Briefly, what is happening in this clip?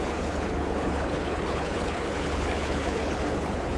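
Steady outdoor waterside ambience: wind on the microphone over an even, low hum, with no distinct event standing out.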